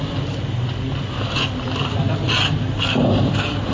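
Hand scraping through a heap of sand-cement mortar on a concrete floor, with one louder, short scrape about three seconds in.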